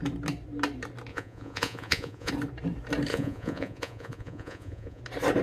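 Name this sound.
plastic toy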